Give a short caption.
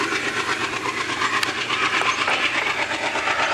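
Southern Railway passenger train's coaches rolling past at close range, wheels clacking over the rail joints.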